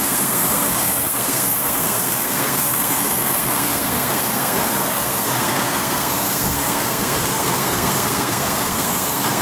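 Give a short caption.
A steady motor hum with a constant hiss of air, from the air compressor and airbrush in use.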